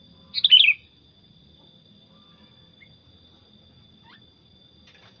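Sooty-headed bulbul giving one short, loud burst of quick, falling chirpy notes about half a second in, followed by a few faint single chirps.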